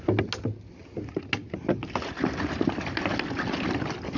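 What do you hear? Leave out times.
Water sloshing out of a hand-held plastic bottle and splashing onto dry soil and stones, in uneven, irregular splashes.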